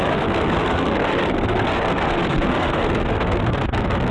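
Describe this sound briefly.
MZ TS 125's single-cylinder two-stroke engine running at road speed, heavily masked by loud, steady wind rush on the microphone.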